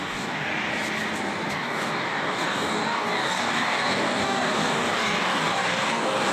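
Engine noise, a steady rumble with hiss that grows gradually louder.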